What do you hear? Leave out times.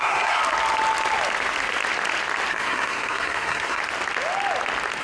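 Audience applauding with dense clapping, with a few voices calling out over it.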